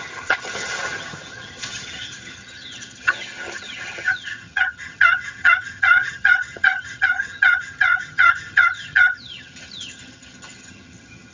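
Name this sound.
turkey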